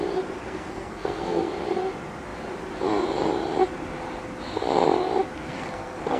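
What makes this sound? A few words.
baby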